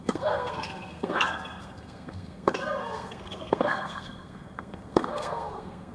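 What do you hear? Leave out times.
Tennis rally on a hard court.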